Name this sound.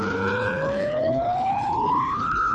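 siren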